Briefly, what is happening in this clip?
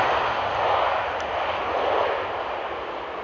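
Jet noise from a Boeing 737 MAX airliner's CFM LEAP-1B engines.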